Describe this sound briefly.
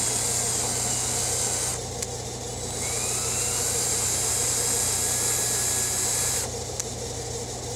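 Hardinge HLV-BK lathe turning a spindle while a drill mounted at the toolpost works its surface for a fine finish.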